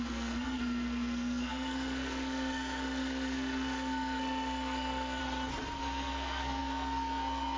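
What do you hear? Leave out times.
1996 Volvo WX64 garbage truck running over a constant low rumble, with a strong steady whine.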